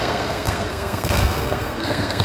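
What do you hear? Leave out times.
Handballs bouncing and thudding on a hardwood sports-hall floor in a few scattered thumps.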